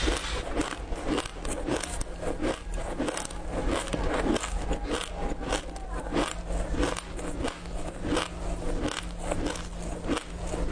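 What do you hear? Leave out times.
Loud chewing and crunching of a mouthful of dry black seeds: a dense, unbroken run of crisp crackles, with a steady low hum underneath.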